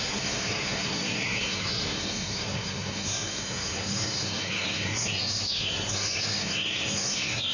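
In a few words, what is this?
birds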